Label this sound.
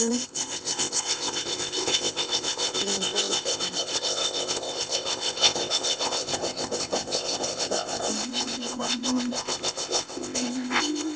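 scraping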